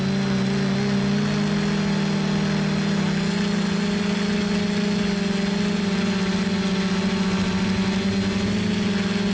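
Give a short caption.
The four brushless motors and propellers of a DJI F450 quadcopter running in flight, heard up close from a camera on the frame as a loud, steady drone.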